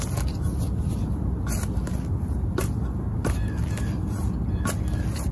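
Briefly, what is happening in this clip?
Garden spade chopping into lawn turf and prying up sod, roots tearing, with a few sharp knocks of the blade.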